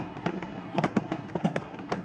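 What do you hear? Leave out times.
Fireworks display.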